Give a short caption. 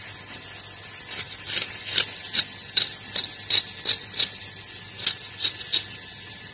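A vegetable being peeled by hand.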